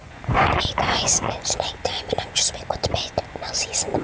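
A woman whispering close to the microphone in short, breathy phrases.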